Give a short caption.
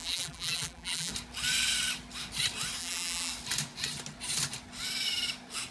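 LEGO Mindstorms EV3 MindCub3r Rubik's Cube robot manipulating the cube.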